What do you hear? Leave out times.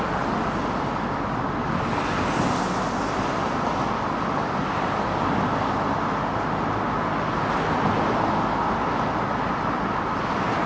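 Steady road and traffic noise of a car driving through city streets.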